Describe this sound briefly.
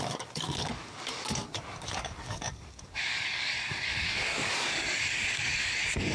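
Clicks and knocks as a gas canister is screwed onto a backpacking stove burner.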